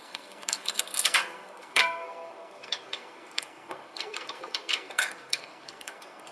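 Bicycle chain being fed around a cassette and through a rear derailleur: irregular metallic clicks and rattles of the links against the cogs and jockey wheels. The clicks are densest in the first half, with one louder tap that rings briefly a little over one and a half seconds in.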